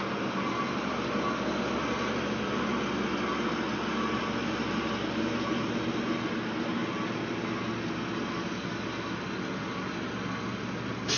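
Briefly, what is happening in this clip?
Heavy truck engine running steadily.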